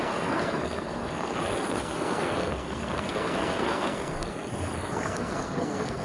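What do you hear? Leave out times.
Handheld butane blowtorch hissing as its flame melts cheese slices on burgers.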